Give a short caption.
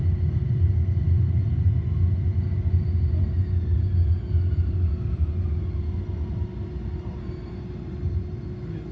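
Toyama Chitetsu city tram heard from inside the car.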